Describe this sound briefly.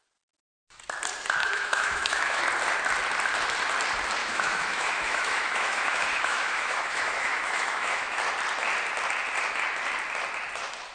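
Audience applauding.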